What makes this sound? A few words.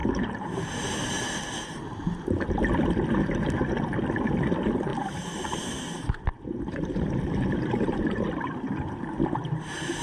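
scuba regulator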